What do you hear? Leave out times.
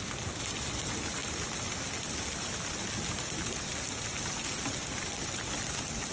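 Heavy rain mixed with small hail pelting a wooden deck and lawn: a steady, even hiss with scattered sharp ticks of hailstones striking.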